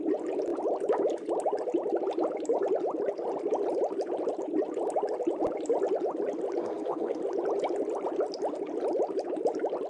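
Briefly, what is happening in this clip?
Water bubbling steadily and densely: aquarium bubble sound.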